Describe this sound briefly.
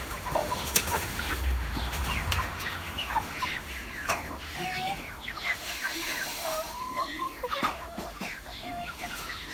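A flock of domestic hens clucking on and off.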